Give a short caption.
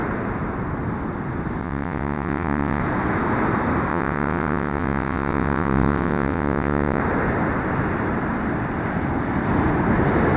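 Ocean surf breaking and washing up a sandy beach.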